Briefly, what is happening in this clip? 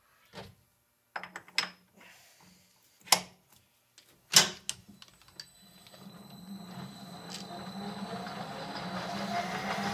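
Sharp metallic clanks and knocks as parts and tooling are handled at a metal lathe.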